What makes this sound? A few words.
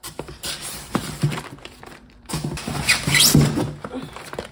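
plastic packaging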